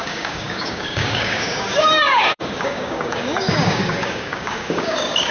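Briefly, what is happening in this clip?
Table tennis ball clicking off paddles and table in a rally, with shoes squeaking on the wooden gym floor, over a steady hubbub of voices and other matches echoing in a large hall.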